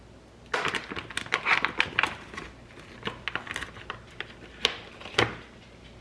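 Plastic packet of sliced prosciutto crinkling and crackling as it is peeled open and the slices are pulled out. It is a rapid run of sharp crackles that starts about a second in, with a few louder snaps near the end.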